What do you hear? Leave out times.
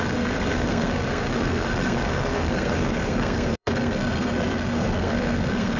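Gas turbine whining steadily in the engine room of a turbine-powered motor yacht driven by water jets. After a cut, the yacht is running at speed with a steady machinery hum and the rush of water.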